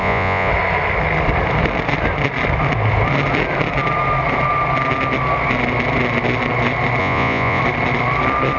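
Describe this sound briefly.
Supercharged racing hydroplane engine running hard at speed, heard from on board over the steady rush of water and wind.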